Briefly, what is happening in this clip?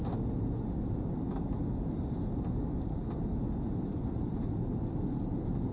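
Steady low rumble of an airliner's engines and rushing airflow heard inside the cabin during descent.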